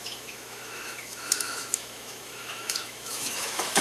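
A few faint clicks of a pocket knife being handled, then, near the end, a short loud scrape as the knife's blade cuts into the packing tape and cardboard of a box.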